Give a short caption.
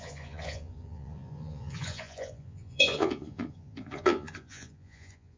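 A few knocks and clicks.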